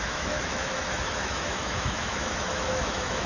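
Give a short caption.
Steady hum of city road traffic, an even noise with no single sound standing out.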